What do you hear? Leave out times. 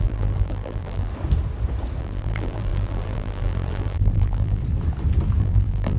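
Wind buffeting an outdoor microphone: an uneven, gusting low rumble, with a few faint knocks and ticks.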